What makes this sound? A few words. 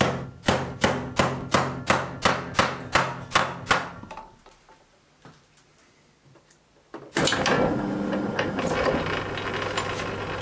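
hammer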